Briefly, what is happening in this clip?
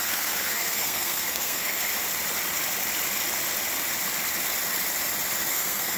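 Small creek flowing: a steady rush of running water.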